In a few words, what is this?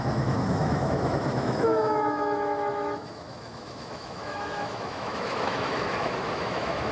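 train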